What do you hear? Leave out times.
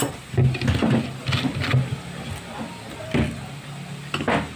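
Kitchen clatter of metal utensils and glass.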